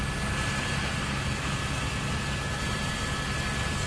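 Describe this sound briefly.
Steady roar of a fast glacial river, the Dudh Kosi rushing over rocks below, with no let-up and the most weight in the low end.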